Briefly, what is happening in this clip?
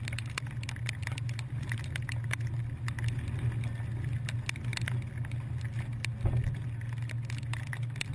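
Steady low drone of a commuter ferry's engines, heard on the open deck, with scattered ticks of rain hitting the camera housing.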